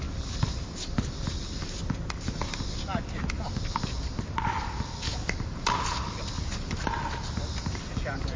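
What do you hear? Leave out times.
Pickleball rally: sharp pops of paddles striking the hard plastic ball, a dozen or so hits spread through, some with a short ringing ping.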